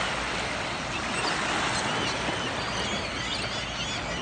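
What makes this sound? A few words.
surf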